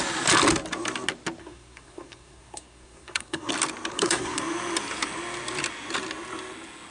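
Clicks and clunks, then a steady mechanical hum with light ticking that fades over a few seconds, as home video equipment starts up.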